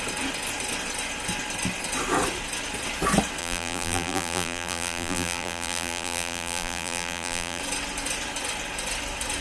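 Steady whir of an electric desk fan, with a few brief rustles and knocks of packaging being handled as an item is taken out of a box, the sharpest about three and a half seconds in.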